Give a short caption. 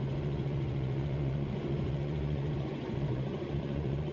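Helicopter's engine and rotor running steadily in level flight, heard from inside the cabin: a loud, even drone with a strong low hum.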